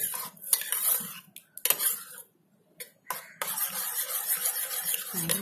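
A metal spoon beating raw egg mixture with chopped vegetables in an enamel bowl: scraping and clinking against the bowl in quick irregular strokes, a brief pause about two and a half seconds in, then continuous rapid stirring.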